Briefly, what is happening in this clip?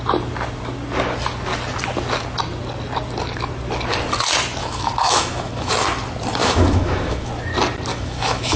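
Chewing and crunching of crispy fried chicken skin.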